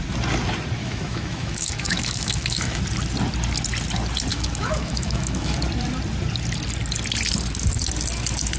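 Carbonated spring water running from a drinking-fountain tap and splashing over a hand into a stone basin. The splashing gets louder about one and a half seconds in.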